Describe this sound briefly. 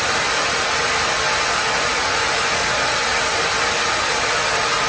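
Carriage sawmill running steadily, its saw blade cutting through a tree-of-heaven log as the log carriage carries it past.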